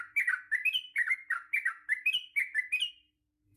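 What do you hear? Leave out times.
Yellow-vented bulbul singing excitedly.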